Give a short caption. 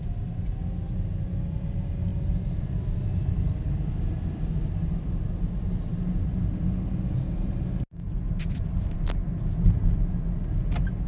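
Car cabin noise while driving: a steady low rumble of engine and tyres on the road.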